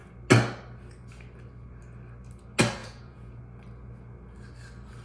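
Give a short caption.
Toothbrush scrubbing teeth.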